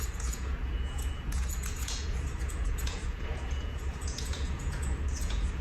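Barber's scissors snipping hair in quick, irregular runs of crisp clicks, over a low steady hum.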